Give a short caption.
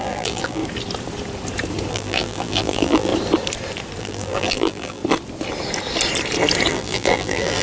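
Several people chewing and biting into braised spicy chicken, with irregular sharp clicks of chopsticks against bowls.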